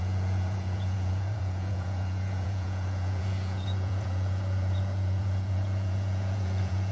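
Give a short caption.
Komatsu crawler bulldozer's diesel engine running under load at a steady pitch, a deep even drone.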